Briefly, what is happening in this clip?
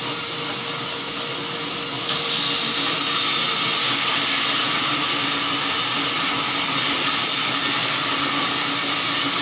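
Band sawmill running steadily.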